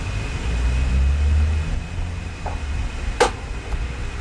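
Electric desk fan running, its airflow buffeting a microphone that has no windshield or high-pass filter, in a steady low rumble with a faint steady high whine. A single sharp click about three seconds in.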